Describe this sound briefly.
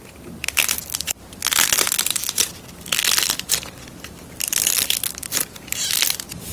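Hands squeezing, stretching and kneading slime, with dense, irregular crackles and clicks that swell and fade as the slime is worked.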